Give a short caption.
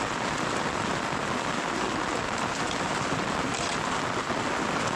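Steady rain hissing on the ground and a metal roof.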